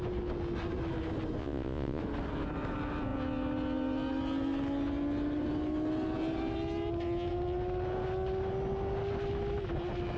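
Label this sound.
motorcycle engine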